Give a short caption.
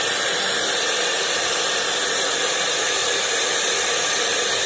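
Hair dryer running on its highest setting, blowing air into a balloon fitted over its nozzle.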